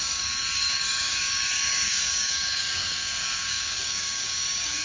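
Enchen BlackStone three-head rotary electric shaver running against the chin, a steady whine from its spinning cutters. It stops suddenly with a click just before the end.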